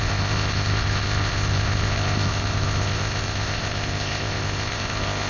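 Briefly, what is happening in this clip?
Caterpillar C4.4 four-cylinder diesel engine of a Cat 312F excavator running steadily at idle, with its oil filler cap off.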